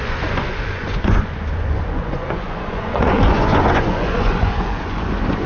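Street ambience of road traffic: a steady low rumble with a sharp knock about a second in and a louder burst of noise around three seconds in.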